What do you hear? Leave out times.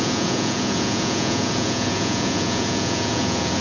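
Steady cabin noise of a Remos GX light sport aircraft climbing at full throttle: the engine and propeller running with a hiss of rushing air, unchanging.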